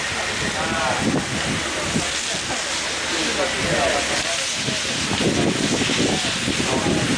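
Indistinct voices of several people talking over a steady hiss.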